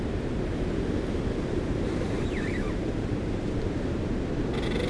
Luttons, UK - Humpback tree ...
Branches rubbing and creaking in a gale ... lavalier mics in a parabolic ...
Malton, UK, 29 January 2016, ~09:00